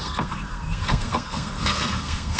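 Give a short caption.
Small ratchet wrench turning a bolt at a truck battery: light, irregular clicks and taps of the ratchet and metal against metal, over a low rumble of wind on the microphone.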